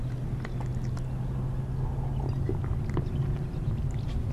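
Pause between speech: a steady low background hum with a few faint, scattered small clicks.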